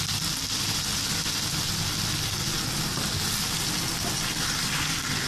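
Butter bean and potato masala sizzling steadily in a pan as ground coconut paste is stirred into it with a spatula.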